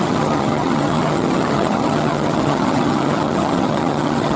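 Steady rushing noise of surf breaking and washing around a wooden fishing boat in the shallows.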